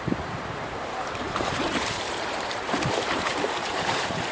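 Hooked salmon thrashing at the surface in the shallows, irregular short splashes over the steady rush of the river current.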